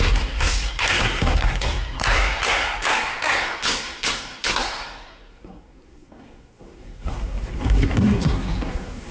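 Rhythmic hand claps and foot stomps on a wooden stage in a body-percussion routine: a sharp, even beat of about three to four strokes a second that stops about four and a half seconds in. A few heavier thumps follow around seven and a half seconds in.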